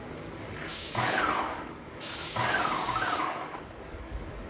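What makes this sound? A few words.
paint sprayer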